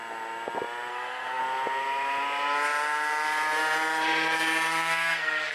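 A Yamaha Aerox 50cc two-stroke scooter with a Giannelli aftermarket exhaust riding past at speed. Its engine note climbs steadily as it approaches, is loudest for a couple of seconds, then drops in pitch and level past the halfway mark and fades as it rides away.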